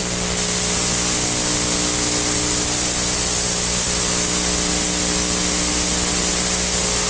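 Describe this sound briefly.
Steady electrical mains hum with a ladder of overtones over an even hiss of recording noise; nothing else sounds.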